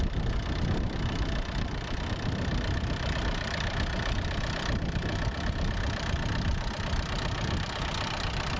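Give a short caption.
Grey Ferguson TE20 tractor's engine running steadily under load as it pulls a mounted plough through grassland.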